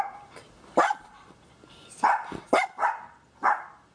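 Small pet dogs giving short, excited barks and yips, about seven in all, with a quick run of them a little past the middle.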